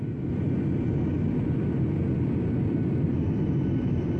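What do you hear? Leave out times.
Cabin noise inside a Boeing 737-800 in flight: the steady rush of airflow and drone of the CFM56 jet engines.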